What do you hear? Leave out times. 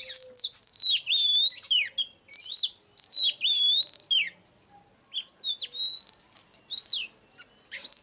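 Oriental magpie-robin singing a fast, almost unbroken run of varied whistled phrases that sweep up and down.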